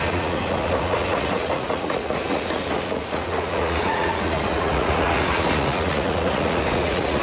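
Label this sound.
freight train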